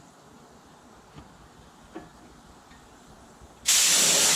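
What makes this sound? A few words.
spray paint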